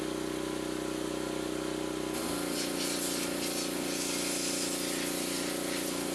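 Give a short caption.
Pressure washer (jet wash) motor running steadily.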